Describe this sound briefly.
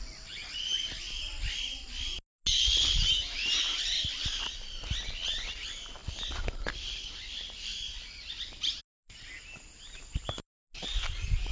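A flock of parakeets calling, short shrill chirps repeated over and over.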